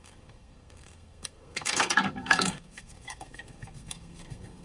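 Wire strippers snipping the ends off electrical wires: scattered sharp metallic clicks and snips, with a louder burst of clicking and handling noise about two seconds in.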